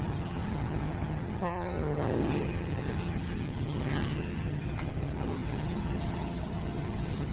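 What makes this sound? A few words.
air horn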